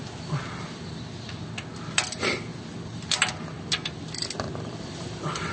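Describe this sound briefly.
Hand tools clinking against metal engine parts.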